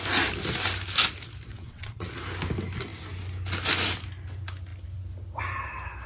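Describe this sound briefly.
Cotton dust bag rustling and swishing in several bursts as it is pulled off a leather handbag.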